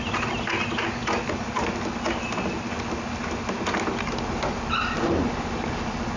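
Small scattered clicks and light rattles of metal hex bolts and handlebar riser parts being unscrewed and handled by fingers. About four and a half seconds in there is a short metallic ring, then a dull knock, over a faint steady hum.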